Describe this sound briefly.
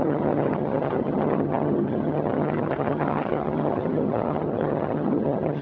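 Wind buffeting the microphone of a moving motorcycle, a steady rushing with frequent gusts, over the motorcycle's engine and road noise.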